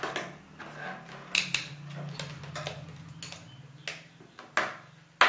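A mobile phone battery and multimeter probes handled and set down on a tabletop: a series of light clicks and taps, about six of them, the loudest near the end, over a steady low hum.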